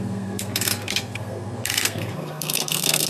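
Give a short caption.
Keys clattering on an IBM Model F buckling-spring keyboard as a sentence is typed, sped up, in irregular runs of sharp clicks over a low steady hum.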